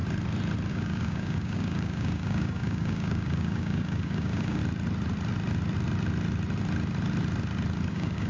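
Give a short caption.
ATV engine running at low, steady revs while wading through a shallow creek.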